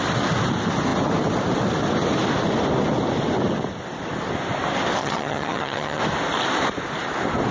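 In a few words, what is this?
ocean surf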